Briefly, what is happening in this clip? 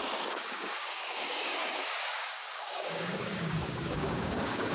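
Sea waves washing onto a rocky beach.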